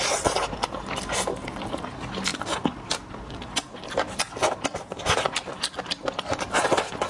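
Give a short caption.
Close-miked eating sounds of steamed chicken: irregular wet chewing and sucking of the meat, mixed with tearing of the chicken by hands in plastic gloves.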